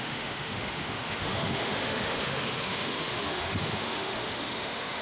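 Red London double-decker buses running past at close range, a steady mix of engine and road noise that grows a little louder in the middle as one goes by.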